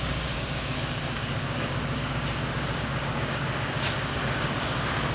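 Mercedes-AMG C63 S twin-turbo 4.0-litre V8 idling steadily with a low, even exhaust note through cat-bypass (decat) downpipes.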